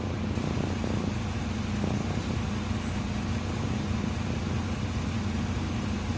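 Diesel engine of a Karosa B 961E articulated city bus, heard from inside the passenger cabin, running with a steady, even hum at constant pitch.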